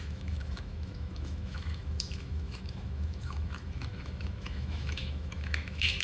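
Boiled crawfish shells crackling and clicking close to the microphone as they are twisted and peeled apart by gloved hands, with a louder burst of cracks about five and a half seconds in.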